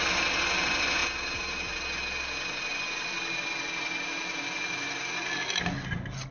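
INGCO CDLI1211 12V cordless drill running a 5 mm metal bit into an 18-gauge steel pipe: a steady motor whine that gets quieter about a second in and stops about five and a half seconds in. A few light knocks follow near the end.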